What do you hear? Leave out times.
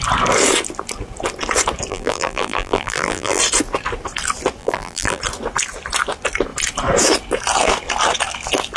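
Close-miked biting and chewing of crispy breaded fried chicken drumsticks: a steady run of crisp crunches from the coating.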